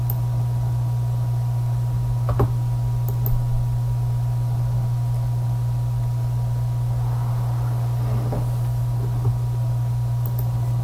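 Steady low electrical hum with a faint high steady tone above it, and a single click about two and a half seconds in.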